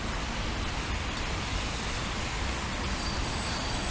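Steady city riverside ambience: distant road traffic as an even noise with a low rumble. A faint, thin high whistling tone comes in near the end.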